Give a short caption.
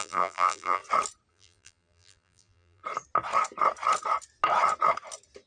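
Stone roller rubbed back and forth on a flat grinding stone (Bengali shil-nora), grinding spinach to a paste.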